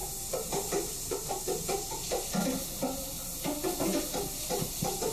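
Airbrush spraying a light coat of paint onto a model, a steady hiss of air, with a radio playing in the background.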